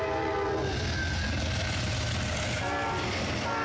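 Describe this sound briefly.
Amtrak passenger train sounding its horn at a grade crossing.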